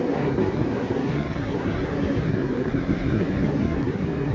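High-tide waves washing up the sand and swirling around the hull of a beached paraw outrigger sailboat: a steady rushing noise.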